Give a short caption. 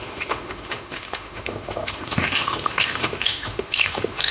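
Someone eating black bean noodles (jjajangmyeon): wet chewing and mouth clicks throughout.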